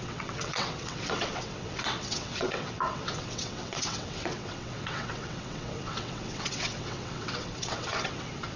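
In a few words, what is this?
playing cards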